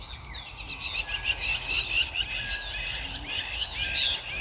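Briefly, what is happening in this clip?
Morning chorus of birds in trees.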